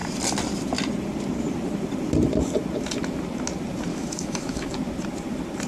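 Handling noise: two loud thumps close together about two seconds in, then the light crackle and clicks of a paper instruction leaflet being unfolded and handled, over a steady low hum.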